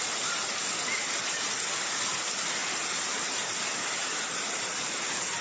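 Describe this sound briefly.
Heavy rain pouring down in a steady, dense hiss, splashing onto flooded ground.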